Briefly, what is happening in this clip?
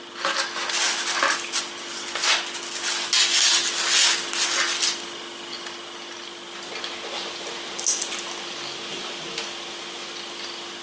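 Close-up eating sounds of pizza: scattered wet mouth clicks and smacks from chewing.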